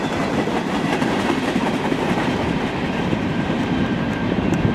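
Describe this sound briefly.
Freight train cars (boxcars and tank cars) rolling past at speed, a steady loud rumble and rattle of wheels on rails.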